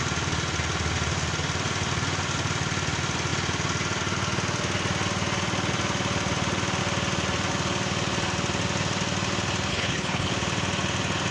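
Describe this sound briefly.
River in flood: muddy floodwater rushing and churning over rocks with a loud, steady rush.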